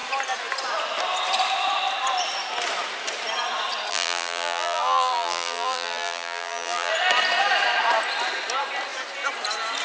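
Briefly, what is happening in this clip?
Indoor floorball play on a wooden gym floor: sneakers squeaking, the plastic ball and sticks clicking, and players shouting, all echoing in the hall.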